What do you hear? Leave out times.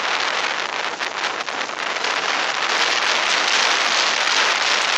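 Hurricane wind rushing in a loud, even hiss with rain, the gusts buffeting the microphone.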